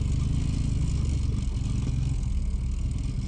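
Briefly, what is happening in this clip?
Soviet two-stroke motorcycle engine running while riding a rough dirt track.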